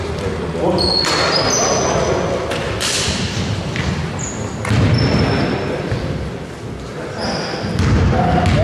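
Basketball court sounds in a large echoing gym: a few short, high sneaker squeaks on the hardwood floor, a basketball bouncing, and indistinct voices of players.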